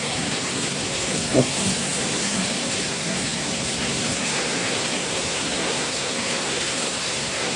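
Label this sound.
ambient noise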